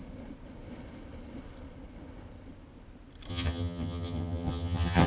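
Water splashing and sharp clicks as a big flounder is clamped in a fish lip-gripper and lifted out of shallow saltwater, starting about three seconds in and loudest about four and a half seconds in. Before that there is only a steady low rumble.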